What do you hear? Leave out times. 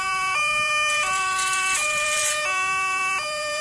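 Railway level-crossing warning alarm sounding from the loudspeaker on the crossbuck post.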